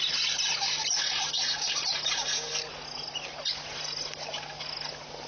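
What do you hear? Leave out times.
Chorus of many small birds chirping and twittering.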